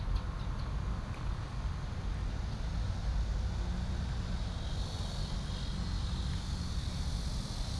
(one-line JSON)
{"title": "1-4號生態埤塘, Taoyuan City - eco-park", "date": "2017-07-05 16:42:00", "description": "eco-park, Cicadas, Birds, Traffic sound", "latitude": "24.98", "longitude": "121.29", "altitude": "108", "timezone": "Asia/Taipei"}